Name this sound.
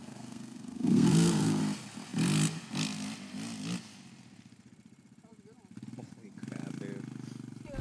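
ATV engine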